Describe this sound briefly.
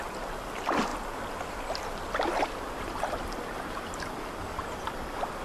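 Shallow river running, with scattered splashes as golden retrievers wade through the water.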